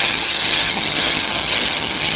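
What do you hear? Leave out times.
Shay geared steam locomotive moving slowly with its cylinder cocks open, venting steam in a steady hiss.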